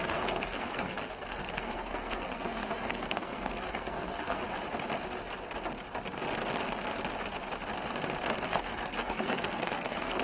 Was hoping to make loads of amazing recordings outside today but the British Summer was against me!